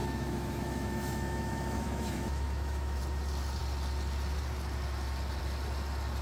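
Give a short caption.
Heavy diesel engines of concrete mixer trucks running steadily, a loud deep rumble with a faint steady whine over it.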